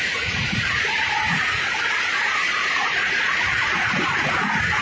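Shallow seawater washing at the shoreline: a steady hiss of small waves and swash that grows louder toward the end.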